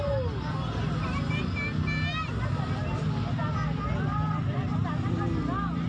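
Crowd of onlookers chattering and calling out, with motorbike engines running among them. A brief high call cuts through about one and a half seconds in.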